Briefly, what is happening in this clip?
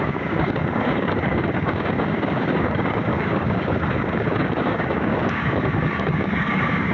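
Motor scooter engine running while riding, with wind rushing over the microphone.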